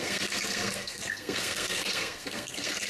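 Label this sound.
washing machine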